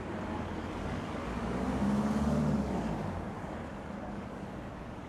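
Busy street traffic: a motor vehicle's engine passes close by, loudest about two seconds in, then fades back into the general road noise.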